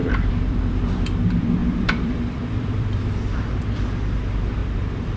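A wrench cranking the threaded rod of a clutch compression tool to compress the spring of a CVT secondary clutch, giving a few scattered sharp metal clicks. A steady low hum runs underneath.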